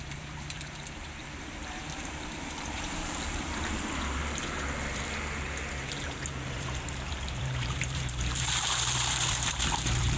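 Water trickling and sloshing in a tarpaulin tank crowded with catfish. About eight seconds in comes a louder, splashing pour lasting over a second as a hand-net full of catfish is lifted out and water streams off it.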